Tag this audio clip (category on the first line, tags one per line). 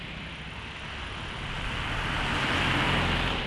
Sound effects > Vehicles
field-recording
rainy
automobile
vehicle
car
drive